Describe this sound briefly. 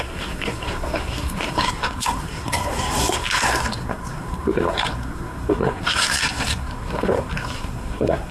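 Close-miked mouth sounds of eating: wet chewing of sticky sauced boneless fried chicken and crisp crunching of pickled radish cubes, with many small sharp bites.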